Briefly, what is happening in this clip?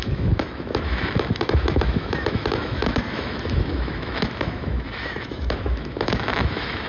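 Aerial fireworks display.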